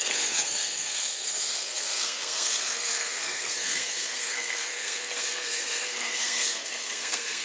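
Ryobi variable-speed right-angle grinder with an abrasive brush scouring the surface of cedar logs: a steady motor whine that wavers slightly in pitch under the scrubbing hiss of the brush on the wood.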